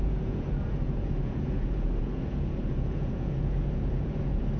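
Road vehicle driving at highway speed, heard from inside the cabin: a steady low drone of engine and tyre rumble over road noise.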